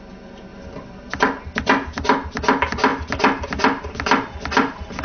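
Kitchen knife slicing an apple into pieces on a plastic cutting board: a steady series of sharp knife-on-board knocks, about three a second, starting about a second in.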